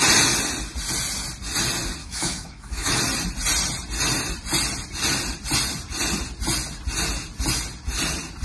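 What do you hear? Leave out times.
25 hp George White steam traction engine working against a Baker fan at 95 psi.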